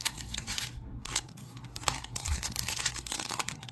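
Trading-card pack wrapper crinkling and crackling as it is handled, a dense run of irregular small crackles.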